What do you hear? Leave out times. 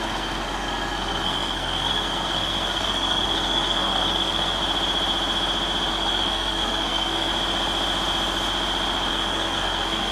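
Diesel engine of an articulating boom lift running steadily while the boom is operated.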